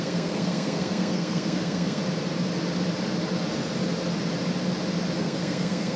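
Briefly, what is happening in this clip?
Cable car station machinery running: a loud, steady mechanical hum with a low drone.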